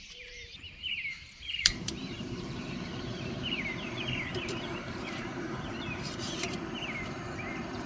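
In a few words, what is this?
camp stove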